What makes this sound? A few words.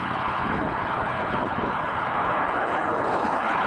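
police siren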